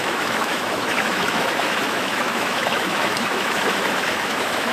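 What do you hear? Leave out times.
Shallow rocky stream rushing over a small cascade between boulders: a steady, even rush and splash of flowing water.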